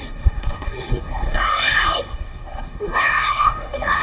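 A child's high voice calling out twice, each call held for about half a second, over splashing water in a swimming pool.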